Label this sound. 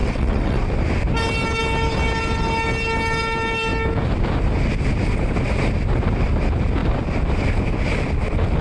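train horn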